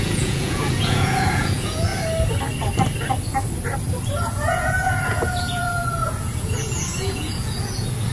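A rooster crows once, a long held call of about two seconds around the middle, with a few short clucks in the first half.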